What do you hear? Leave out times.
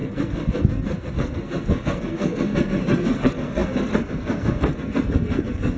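Small steam locomotive hauling a train of open passenger carriages past, its running mixed with the carriages' wheels rolling over the rails; a loud, continuous sound.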